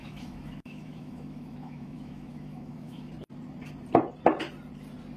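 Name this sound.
slurping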